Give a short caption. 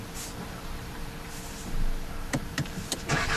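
A few sharp clicks.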